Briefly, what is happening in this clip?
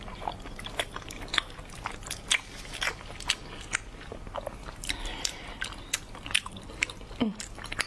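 Close-miked chewing and wet mouth sounds of someone eating braised, gelatinous meat: a steady run of small smacks and clicks.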